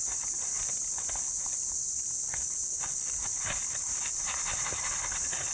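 Steady high-pitched chorus of cicadas. Scattered light clicks and taps sound over it.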